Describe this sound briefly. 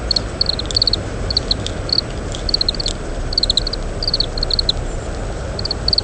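Oriental greenfinches (kawarahiwa) giving their short chirping contact calls, a steady stream of high notes, often in quick runs of two to four, from several feeding birds, picked up close through a parabolic microphone.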